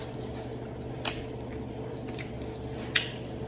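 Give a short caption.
Cooked crab leg shells cracking and snapping under gloved hands, giving scattered sharp clicks.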